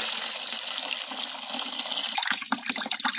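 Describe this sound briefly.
Soaked split urad dal being washed by hand in a water-filled metal basin: handfuls of wet grains rubbed and let fall back, with sloshing and trickling.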